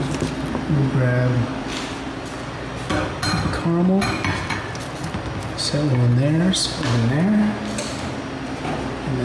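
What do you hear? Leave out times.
Repeated clinks and knocks of metal-lidded dispensers, bowls and bottles being set down and moved around on a countertop and wire rack, with an indistinct voice at times.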